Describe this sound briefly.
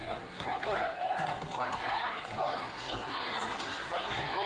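A basketball bouncing on a hardwood gym floor during play, with spectators' voices and shouts throughout.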